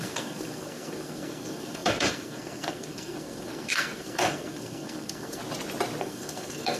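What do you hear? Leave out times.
Thick tomato meat sauce simmering in a skillet: a low bubbling hiss with scattered sharp pops as thick bubbles burst.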